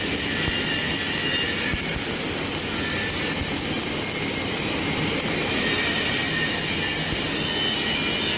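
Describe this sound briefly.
Electric arc welding on steel plate.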